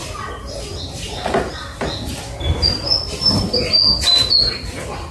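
Small birds chirping faintly: a run of short, high chirps in the second half, with a few light clicks.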